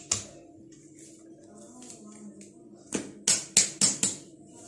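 Hands slapping and patting soft bread dough against a marble countertop: two slaps at the start, then a quick run of about five sharp slaps a little past three seconds in. A low steady hum runs underneath.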